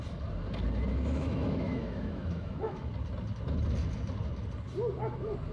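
WhiteGMC Amrep Octo automated side-loader garbage truck working its arm through a dump cycle: the diesel engine revs up to drive the hydraulics, and a faint whine rises and then falls in pitch as the arm lifts and tips a recycling cart into the hopper. A louder knock or bang about three and a half seconds in comes as the cart is handled and lowered back to the curb.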